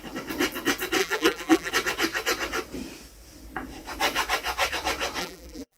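Hand file rasping on a wooden hiking-stick shaft in quick back-and-forth strokes, about five a second. The filing pauses about two and a half seconds in, then starts again briefly.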